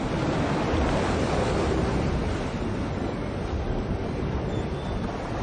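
Sea waves washing in a steady rushing noise that swells slightly about a second in.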